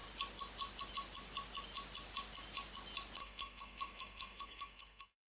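Sportivnye 1MChZ mechanical wristwatch ticking, the escapement giving about five sharp, even ticks a second. The ticking cuts off suddenly near the end.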